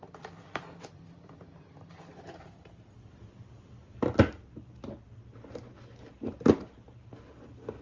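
Blender parts and packaging being handled: scattered clicks and light knocks, with two louder knocks about halfway through and again a couple of seconds later.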